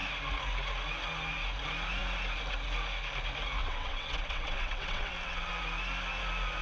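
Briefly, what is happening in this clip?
Engine of an Alumicraft single-seat Class 10 off-road race buggy, heard on board.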